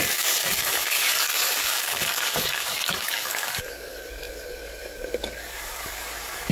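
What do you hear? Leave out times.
Finely chopped red onions sizzling in oil in a stainless saucepan, stirred with a wooden spoon; the onions have cooked off their water and are now frying.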